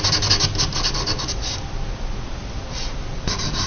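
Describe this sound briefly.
Charcoal scratching across medium-surface drawing paper in quick repeated strokes.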